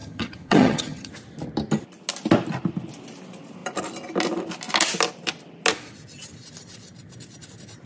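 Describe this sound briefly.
Scattered sharp clicks and light knocks of the metal parts of a fuel sending unit being handled.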